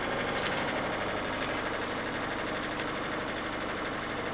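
A Westerly Centaur sailing yacht's inboard engine running steadily as the boat motors along in calm water.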